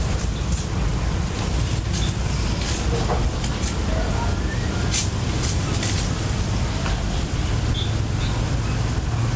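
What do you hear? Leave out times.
Steady low rumble of wind buffeting the microphone.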